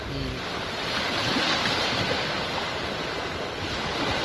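Sea surf washing onto the beach, with wind buffeting the microphone: a steady, even rushing noise.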